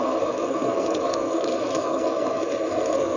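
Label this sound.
ladle stirring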